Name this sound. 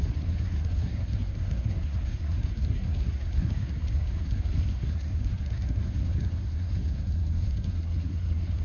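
car engine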